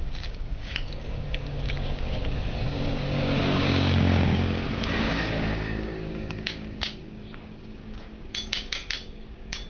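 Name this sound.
passing vehicle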